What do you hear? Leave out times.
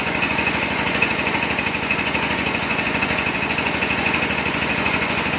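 Band-saw sawmill running steadily as a log of red timber rides through on the carriage: a constant mechanical drone with a steady high whine.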